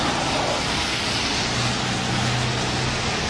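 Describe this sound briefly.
Loud, steady rushing noise of passing road vehicles.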